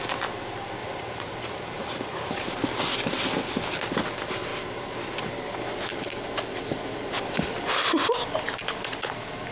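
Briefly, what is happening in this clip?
Beagle puppies at play: scattered taps, scuffs and clicks.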